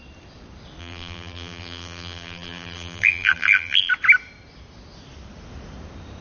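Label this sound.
bird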